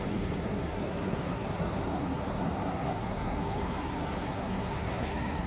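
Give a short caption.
Tractor-driven Diamond thresher running steadily under a New Holland Ghazi tractor's diesel engine, a dense mechanical drone while taramira plants are fed into it for threshing.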